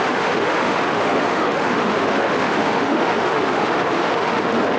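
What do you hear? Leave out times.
Steady rushing road and wind noise of a car driving along a highway, an even hiss with no distinct engine note or other events.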